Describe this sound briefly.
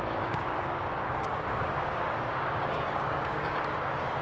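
Steady outdoor background noise at a soccer field, with faint distant voices of players and spectators.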